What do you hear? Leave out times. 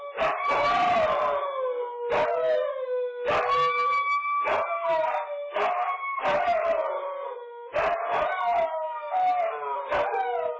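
Two Siberian huskies howling together, picked up by a home security camera's microphone.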